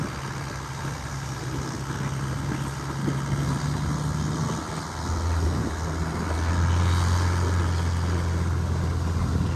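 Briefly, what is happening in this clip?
A motorboat's engine running steadily under way.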